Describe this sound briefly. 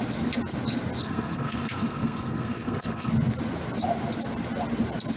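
Stack of baseball trading cards being flipped through by hand: a run of quick, irregular soft clicks as each card is slid off the stack, a few louder snaps among them, over a low steady hum.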